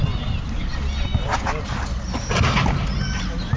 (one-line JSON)
{"title": "Maribor, Kamniska ulica - basketball field", "date": "2012-05-30 19:55:00", "description": "soccer and basketball fields near Maribor stadium, youngsters are playing basketball, nice sound of sports shoes on the wet ground.\n(SD702 DPA4060)", "latitude": "46.57", "longitude": "15.64", "altitude": "278", "timezone": "Europe/Ljubljana"}